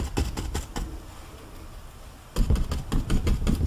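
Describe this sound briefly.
Paintbrush dabbing and scratching oil paint onto a stretched canvas, laying in foliage as rapid taps and bristle scratches.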